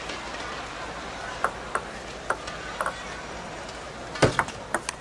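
Table tennis ball clicking: a few spaced single ticks, then a quick run of sharp clicks of ball on racket and table as the serve is played and returned. A low murmur of an arena crowd runs underneath.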